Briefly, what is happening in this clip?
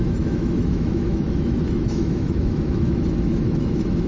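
Cabin noise of a Boeing 737-800 taxiing after landing: a steady low rumble from the engines and the rolling aircraft.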